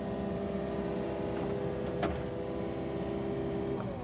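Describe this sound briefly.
Hydraulic excavator running under load, heard from inside the cab: a steady engine drone with hydraulic whine, and a few sharp knocks as the bucket works.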